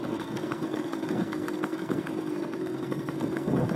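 Small two-stroke motorbike engine idling steadily, with short knocks near the end.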